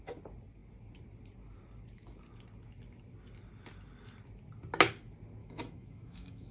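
Light clicks and ticks of a precision screwdriver working a small screw into 3D-printed plastic parts, and of the plastic pieces being handled. Just before five seconds in comes one much louder knock as the screwdriver is set down on the wooden desk, followed by a smaller click about a second later.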